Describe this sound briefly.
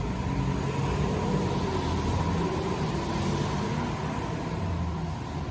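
Street traffic in the rain: motor vehicle engines pass, swelling and fading, over a steady hiss of rain and wet tyres.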